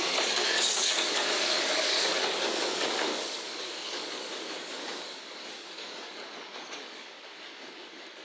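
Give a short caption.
Loaded container wagons of a freight train rolling past close by, wheels clattering over rail joints in a rapid run of clicks.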